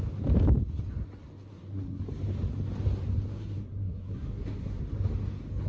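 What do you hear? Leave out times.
A comforter rustling and brushing close to the microphone as it is pulled up and settled over a bed.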